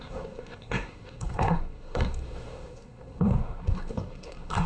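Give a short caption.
Scattered clicks and taps of wooden chopsticks and small plastic sauce cups being handled over a wooden sushi tray, close to the microphone: about seven separate taps.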